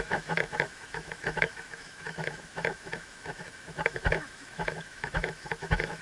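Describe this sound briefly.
Helmet-mounted camera knocking and rattling against a rider's helmet on a walking horse: a string of irregular clicks and taps.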